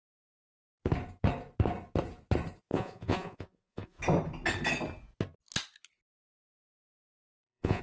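A quick string of short knocking sounds, about three a second, with a longer, rougher sound in the middle. After a pause, two more knocks come near the end.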